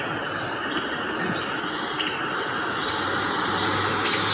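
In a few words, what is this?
ambience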